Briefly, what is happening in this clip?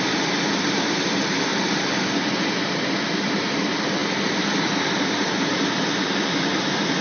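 A steady mechanical drone with a low hum, even and unchanging throughout.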